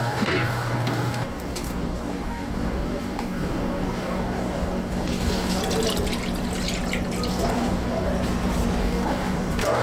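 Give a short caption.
A commercial planetary stand mixer runs with its flat beater churning a thick cream-cheese mixture in a steel bowl, its motor humming steadily.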